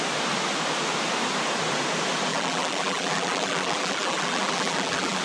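Steady rushing of creek water.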